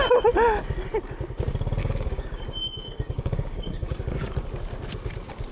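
Motorcycle engine idling with an even, rapid low pulse, heard after a brief voice in the first second.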